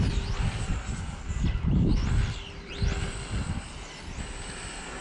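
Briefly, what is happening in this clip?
Brushless electric motor of a Team Associated Hoonitruck RC car whining repeatedly, rising and falling in pitch as the throttle is opened and released during fast runs. Loud stretches of low rushing noise come and go underneath.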